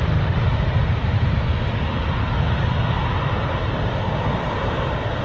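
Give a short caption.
Jet airliner engines.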